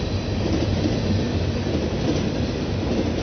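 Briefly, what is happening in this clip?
Freight cars of a Norfolk Southern trash train rolling past at close range.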